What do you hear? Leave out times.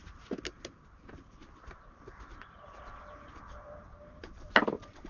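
Small metal clicks and taps of a nut driver working the tensioner pulley nut on a mini lathe's headstock end.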